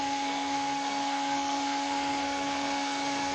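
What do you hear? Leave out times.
Juicer blender's electric motor winding down, its whine falling in pitch.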